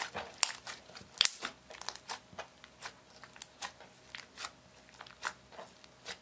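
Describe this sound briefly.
Pink slime made from clear slime mixed with eyeshadow, squeezed and folded by hand, giving sticky clicks, pops and crackles.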